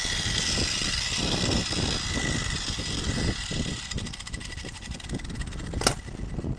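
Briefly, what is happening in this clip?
Electric angle grinder cutting steel square tubing.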